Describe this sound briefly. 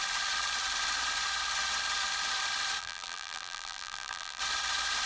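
A small motor running with a steady whirr, several even tones over a hiss, with no change in speed.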